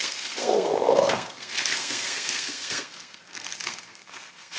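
Thin plastic shopping bag rustling and crinkling as it is pulled off a large flat cardboard package. About a second in there is a short, loud rising groan of friction as the package slides out, followed by a couple of seconds of rustling that then tails off into a few softer crinkles.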